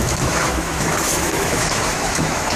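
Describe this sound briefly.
Footsteps clicking and knocking in a rock tunnel.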